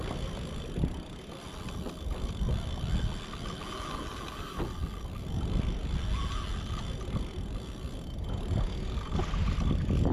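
Wind buffeting the microphone over water rushing and slapping along a fishing kayak's hull, uneven and gusty. The kayak is being towed backwards by a hooked tuna.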